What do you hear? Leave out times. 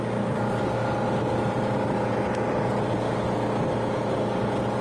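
Motorboat engine running steadily under way.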